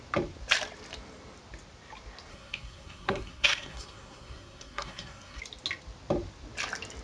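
Parsnip soup being spooned into a food processor's blender jug: scattered soft plops and drips of the thick liquid, with a few light clicks of the serving spoon against the jug.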